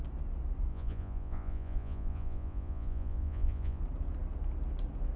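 Computer keyboard being typed on: short key clicks coming irregularly as a line of text is entered. A steady low hum runs underneath.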